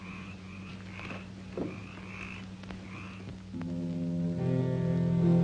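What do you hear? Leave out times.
Frogs croaking at night in a steady, even rhythm, over a low steady hum from the old film soundtrack.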